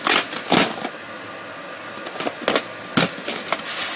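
VHS tape cases being handled: two sharp plastic knocks in the first second, then a few lighter clicks and taps around three seconds in.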